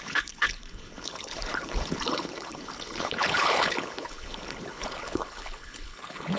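A quick run of four or five loud duck quacks, followed by water sloshing and splashing as a hunter wades through knee-deep marsh water.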